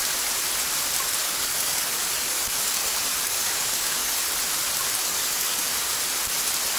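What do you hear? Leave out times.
Steady rain falling, an even high hiss of many fine drops that holds unchanged.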